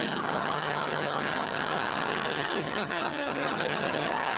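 Studio audience laughing, a sustained wave of laughter from many people at a sitcom joke.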